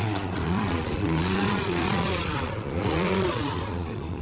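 A small engine revved over and over, its pitch swinging up and down several times.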